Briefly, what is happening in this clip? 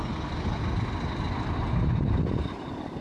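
Low engine rumble of heavy vehicles such as lorries and tractors.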